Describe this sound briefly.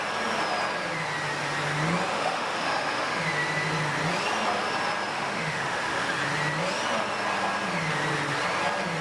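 Nilfisk GM80 canister vacuum cleaner running steadily as its floor nozzle is pushed back and forth over a shag rug.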